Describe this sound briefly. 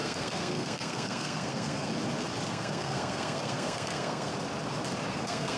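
Model railway train of four-axle Shell tank wagons rolling past on the track: a steady rolling rush with many small, irregular clicks of the wagons' wheels on the rails.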